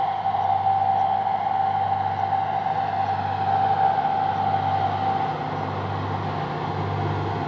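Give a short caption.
RM80 ballast cleaning machine running past on the track.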